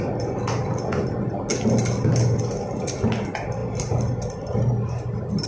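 A hand beating thick wheat-flour batter in a stainless steel bowl: irregular wet slaps and squelches, with light clicks against the bowl.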